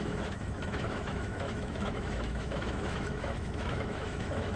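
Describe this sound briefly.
Shay geared steam locomotive SL-31 running, heard right at its truck: the exposed bevel gears meshing and the wheels rolling on the rails, a steady, dense mechanical clatter of rapid ticks.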